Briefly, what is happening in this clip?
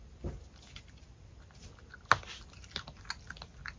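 A cat eating dry kibble from a wooden dish: faint, irregular crunches and clicks as it bites and chews the pellets.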